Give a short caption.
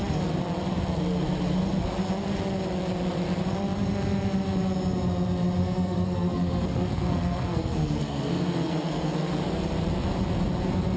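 Blade 350 QX quadcopter's four brushless motors and propellers running in flight, a loud steady buzzing whine heard from the camera on the craft.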